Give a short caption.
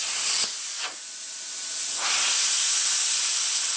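Arccaptain CUT50 plasma cutter torch cutting through a steel bar: a steady, loud hiss of the air-driven plasma arc.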